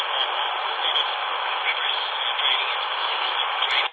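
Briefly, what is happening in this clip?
Shortwave static from the C.Crane CC Skywave 2's speaker tuned to 9955 kHz: a steady, thin-sounding hiss with no clear programme.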